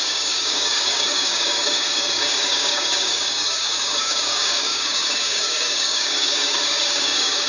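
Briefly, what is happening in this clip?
Large vertical band saw running steadily and cutting through a weathered log pushed along on a rolling carriage, a continuous hiss of blade in wood over the drive's low hum.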